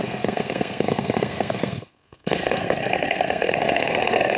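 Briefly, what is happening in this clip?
STIHL 070 chainsaw, a large two-stroke, cutting lengthwise through a log to mill planks.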